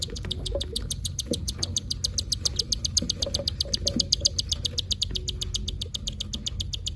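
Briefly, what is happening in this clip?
Cockatiel chicks begging while a parent feeds them: a rapid, high-pitched pulsing chirr.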